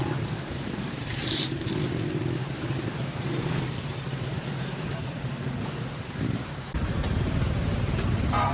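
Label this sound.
motorcycle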